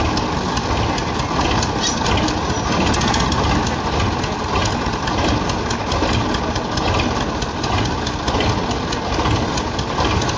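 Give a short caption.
Tractor engine running steadily while driving a straw chopper that is making chopped straw, with a steady mechanical whine over the engine.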